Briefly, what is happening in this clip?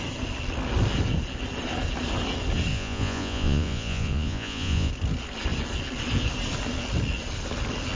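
Mountain bike riding down a trail: tyres rolling and the bike rattling over bumps, with wind buffeting the microphone as a steady, uneven rumble.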